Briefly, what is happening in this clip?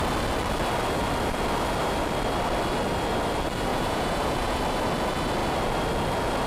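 Foam FPV flying wing in flight, heard from its own onboard camera: the electric motor and propeller give a steady whine over a loud rush of wind.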